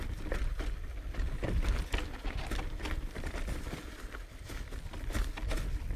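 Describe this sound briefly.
Wind rumbling on the action camera's microphone while the tyres of a Trek Remedy 9.7 full-suspension mountain bike crunch and the bike rattles over rough trail on a downhill run, with constant small clicks and knocks.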